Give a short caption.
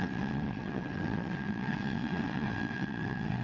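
A jet truck's jet engine runs at high power, blasting a car with its exhaust. It makes a loud, steady rush of noise, with a turbine whine that slowly climbs in pitch.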